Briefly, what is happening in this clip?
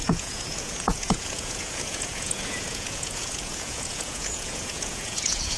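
Mostly quiet, broken by a few sharp handling knocks close to the microphone.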